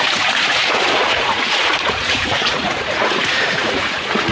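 Water splashing and sloshing as people and horses wade through a shallow river.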